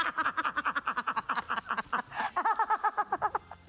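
Women laughing: quick repeated ha-ha pulses that die away near the end.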